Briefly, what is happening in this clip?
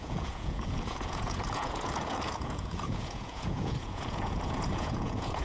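Mountain bike descending a dry dirt trail, heard from a camera riding with the bike: rolling tyre noise on loose dirt, rattles and knocks from bumps, and rushing wind on the microphone.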